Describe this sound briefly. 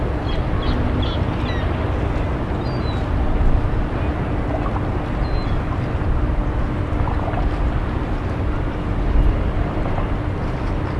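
Fishing-harbour ambience.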